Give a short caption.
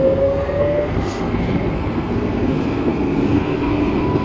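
Berlin U-Bahn class H train pulling away and accelerating, heard from inside the car. Its traction motors whine in several tones that rise in pitch, over a running rumble that slowly grows louder.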